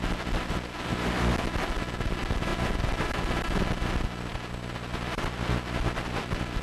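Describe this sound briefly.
Tiny whoop micro quadcopter in flight, heard through its onboard FPV camera feed: loud, harsh noise with a steady buzz.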